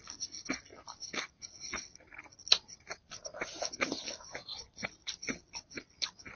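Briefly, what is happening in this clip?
A person chewing and crunching food close to the microphone.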